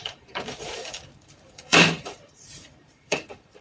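Pattern paper and drafting tools being handled on a hard floor: a short paper rustle, then one sharp knock about two seconds in, and a couple of small clicks later.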